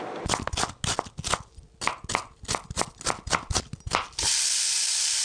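A knife chopping on a cutting board, about a dozen quick, uneven strokes with a slight ring, then a steady sizzling hiss of food frying in a hot pan from about four seconds in.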